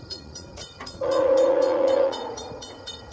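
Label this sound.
train horn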